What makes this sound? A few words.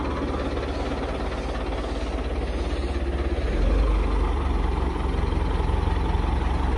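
wheel loader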